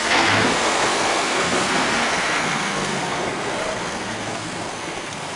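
Water rushing and splashing around an off-road vehicle wading in the river. It swells about half a second in and slowly dies away, with the engine running faintly underneath.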